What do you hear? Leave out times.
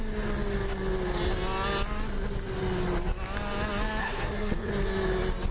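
125cc two-stroke KZ shifter kart engine at racing speed, heard on board. The revs climb again and again, breaking off and restarting with each rise, and drop back at intervals as the kart slows for corners.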